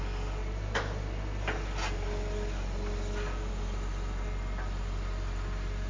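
Hitachi hydraulic excavator's diesel engine running steadily under load as the bucket digs silt out of a ditch. A few sharp knocks come between about a half and one and a half seconds in.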